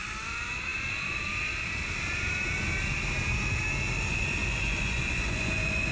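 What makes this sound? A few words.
zip line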